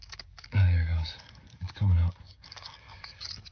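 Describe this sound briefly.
Thin metal pick scraping and picking at hard clay and rock around a loose Herkimer diamond crystal, working it free.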